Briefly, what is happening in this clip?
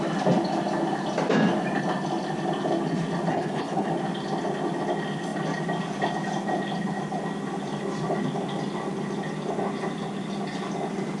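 Water splashing and trickling as hot water is poured from a kettle into a filter cone.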